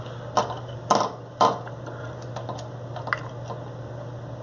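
Several short, sharp clicks and knocks of small hard objects being handled, about half a second apart over the first two seconds, then a few fainter ticks, over a steady low hum.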